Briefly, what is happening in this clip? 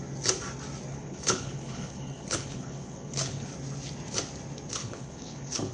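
Large kitchen knife chopping leafy green herbs on a round wooden chopping board.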